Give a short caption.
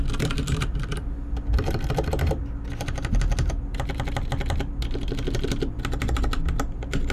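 Typing on a Vortex Poker 3 60% mechanical keyboard with tactile Cherry MX Brown switches, OEM-profile ABS keycaps and a steel case: a steady patter of key clicks with a few short pauses.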